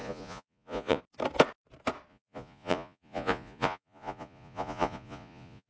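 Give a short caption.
A run of kitchen-restocking handling sounds: clear plastic bins and lids clicking, tapping and knocking on a stone countertop.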